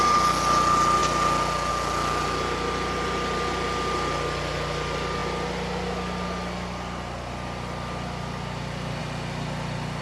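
Generac home standby generator's G-Force engine running steadily while powering the house, with a steady high whine above the engine hum. A single sharp click comes near the end.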